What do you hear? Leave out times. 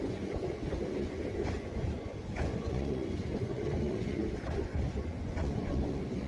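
South Western Railway Class 450 Desiro electric multiple unit passing alongside the platform: a steady rumble with the wheels clicking irregularly over rail joints.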